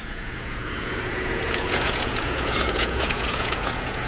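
Paper food sleeves and wrappers rustling and crinkling as they are handled, thickest from about one and a half seconds in, over a low steady rumble.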